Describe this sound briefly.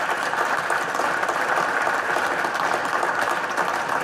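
Many people applauding together in a large hall.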